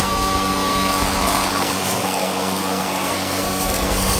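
Greenworks 40-volt cordless self-propelled lawn mower running while it drives over grass: the brushless electric motor and spinning blade give a steady hum with a high whine over a rushing noise.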